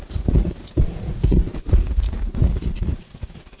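Irregular soft thumps and knocks on a work table, about six in the first three seconds, as a hand handles things on the table and presses the glued rice paper down.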